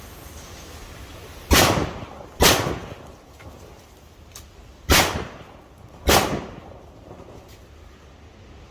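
1960er Retro Chinaböller D firecrackers (category F2, 4.2 g of black powder each) exploding: four sharp bangs about a second in, two close together, then two more close together a couple of seconds later, each with a short echo, and one small pop between them.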